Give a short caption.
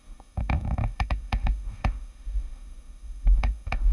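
Irregular sharp clicks and knocks over a low rumble: caving gear and the camera knocking and rubbing as a caver moves through the cave.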